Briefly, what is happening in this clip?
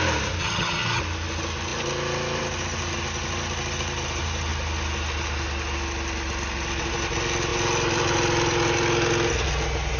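Ducati 749R's V-twin through a Termignoni full exhaust, running steadily.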